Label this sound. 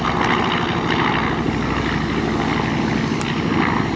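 aircraft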